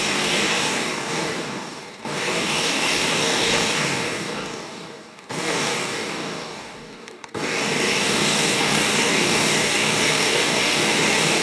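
Countertop blender pulsed on and off, chopping parsley and cilantro in olive oil, lime juice and vinegar. The motor starts suddenly with a whine and winds down when it is released, three short pulses, then a longer steady run near the end.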